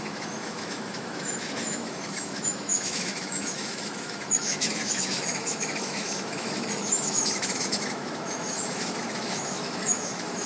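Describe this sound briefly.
Ruby-throated hummingbirds calling around the feeders: many short, high chirps scattered throughout, from several birds at once, over a faint steady outdoor hiss.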